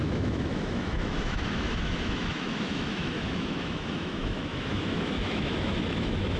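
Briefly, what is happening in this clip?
Steady wind buffeting the microphone, with the wash of sea surf behind it.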